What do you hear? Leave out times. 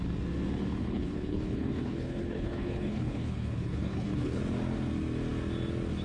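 Adventure motorcycle engine under way, its pitch rising and falling again and again as the throttle opens and closes, over a steady rushing noise.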